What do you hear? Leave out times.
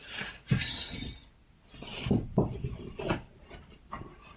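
Clothing fabric rustling and rubbing as a pajama set is unfolded and handled, with a few short soft knocks mixed in.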